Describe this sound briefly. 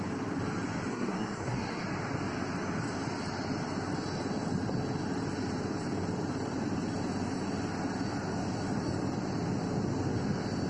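Steady, even roar of airliner jet engines across an airport apron, with a faint steady hum under it and no break or change throughout.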